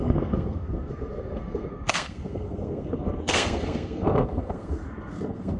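Firework airbomb going off: two sharp bangs about a second and a half apart, the second longer and trailing off, with a weaker crack shortly after it.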